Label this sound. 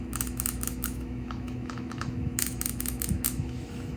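fingernail tapping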